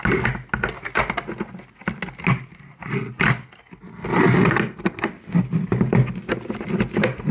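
Plastic parts of a Schleich toy pickup truck being handled while its wheels are fitted onto the axles: irregular light clicks and knocks, with one sharp knock near the end.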